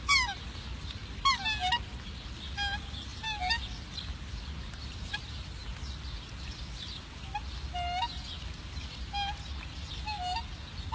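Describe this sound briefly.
Black swans calling.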